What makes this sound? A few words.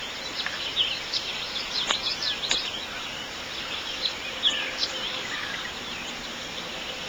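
bird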